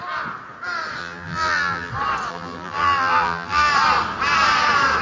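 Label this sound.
crow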